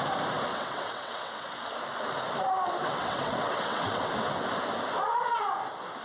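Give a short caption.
Water from a hose spraying onto an elephant's back and splashing into its bathing tank: a steady loud hiss of spray and falling water.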